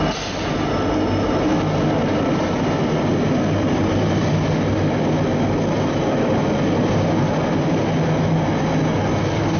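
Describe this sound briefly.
Class 66 diesel freight locomotive approaching and passing under power with an intermodal container train.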